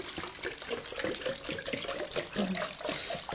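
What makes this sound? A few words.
pouring liquid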